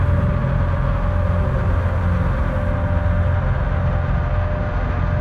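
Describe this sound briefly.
Dualtron Thunder electric scooter riding steadily at speed: low rumbling wind and road noise from the wheel-level mount, with a steady whine from the hub motor.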